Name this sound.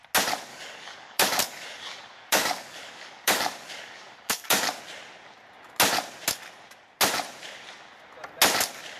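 handgun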